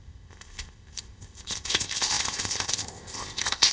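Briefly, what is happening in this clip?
A trading-card pack wrapper being torn open and crinkled.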